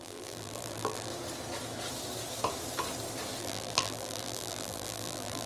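Egg fried rice sizzling in a stainless steel wok as it is stirred and turned with a wooden spatula, with a few short clicks of the spatula against the pan.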